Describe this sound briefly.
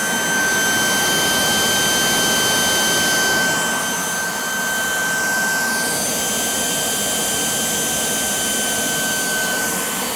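Homemade Kamps-design gas turbine running on kerosene, a steady high whine with rushing exhaust.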